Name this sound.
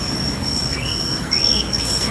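insect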